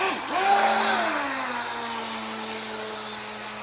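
Electric RC speedboat motor whining, its pitch swinging up and down as the throttle is worked, then held at one steady whine that drops slightly in pitch and fades as the boat runs away across the water.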